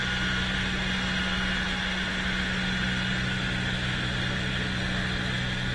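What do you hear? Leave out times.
Kubota BX2660 compact tractor's three-cylinder diesel engine and front-mounted snowblower running steadily at a distance, with a constant hiss over a low hum.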